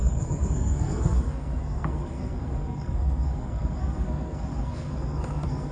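Crickets chirping: a steady high trill that stops about a second in, then a fainter pulsing chirp over a low rumble.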